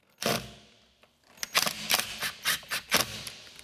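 Cordless drill/driver driving a screw into a sheetrock anchor to fix a wall bracket: a sharp knock about half a second in, then the motor whirring with a quick run of sharp clacks for nearly two seconds.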